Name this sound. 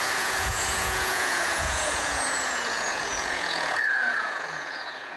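angle grinder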